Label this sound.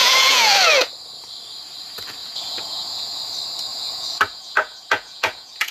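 drill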